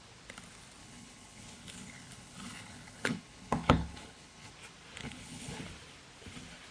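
Hands handling a cardboard iPhone box on a wooden tabletop: faint rustling and scratching as the tear-off seal strip is peeled away. A few sharp clicks come about three seconds in, then a knock against the table just after, the loudest sound, and a few lighter taps near the end.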